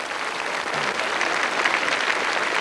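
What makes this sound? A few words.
crowd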